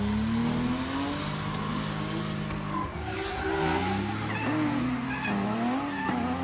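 Drift car engines revving hard: the pitch is held level, then rises and falls several times as the throttle is worked, with tyres skidding on the track.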